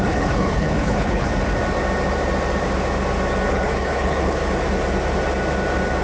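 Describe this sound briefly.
EMD G12 diesel locomotive with its V12 two-stroke engine running steadily at idle while the turntable swings it round, with a steady whine over the engine.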